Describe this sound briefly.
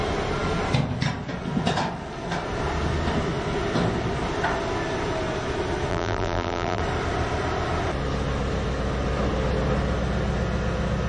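The twin 16-cylinder MTU diesel engines of a BeLAZ 75710 haul truck running while the dump body tilts up.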